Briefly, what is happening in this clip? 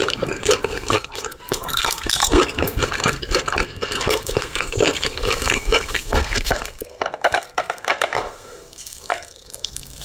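Close-miked chewing of red sea bream: dense, wet, clicky mouth sounds with light crunches.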